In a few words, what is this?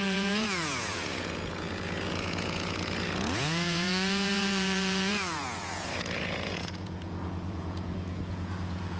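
chainsaw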